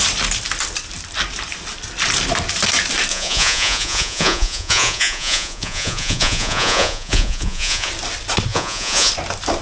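Crumbly old brick and mortar being brushed and pulled off a half-demolished wall by hand, with loose grit and brick fragments scraping and clattering down, and a heavier low thud about seven seconds in.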